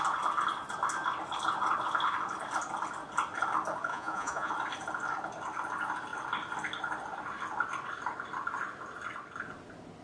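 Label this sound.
pouring tea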